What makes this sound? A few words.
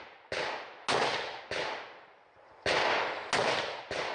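gunshot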